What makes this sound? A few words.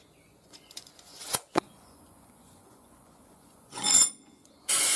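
electric drill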